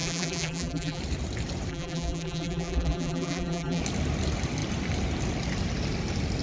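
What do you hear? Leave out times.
Steady rumbling wind noise on the microphone of a high rooftop, over the faint hum of city traffic far below.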